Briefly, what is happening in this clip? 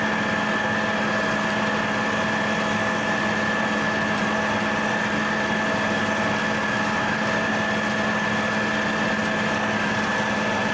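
John Deere 8100 tractor's six-cylinder diesel running steadily under load, driving a John Deere 946 discbine mower-conditioner as it cuts standing hay. A continuous low hum with a steady high whine over it, unchanging throughout.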